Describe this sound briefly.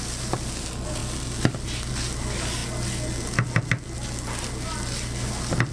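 Fried rice with beef, onion and carrot sizzling in a hot frying pan as it is stirred and tossed, with a spatula scraping and tapping against the pan in scattered sharp knocks. A steady low hum runs underneath.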